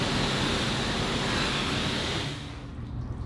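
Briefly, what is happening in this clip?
Car-wash spray wand rinsing a fabric convertible top: a steady hiss of water spray hitting the canvas.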